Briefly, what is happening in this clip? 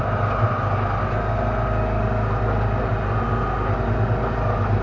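Kellfri towable mini backhoe's engine running steadily while its hydraulic arm digs. Several short sharp clunks come from the arm and bucket.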